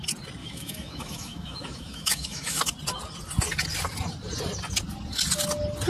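Crisp round snack chips crunching as a child bites and chews them: scattered short crackles and snaps, the sharpest about two seconds in and again near the end.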